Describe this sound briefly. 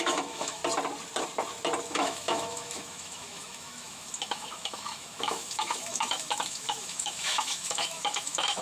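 Wooden spatula scraping and clattering against a non-stick frying pan as chopped garlic sizzles in hot oil.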